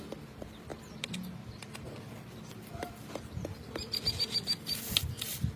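Soft, scattered knocks and handling sounds, with a quick run of about six short, high bird chirps a little past three and a half seconds in and a sharper knock near the end.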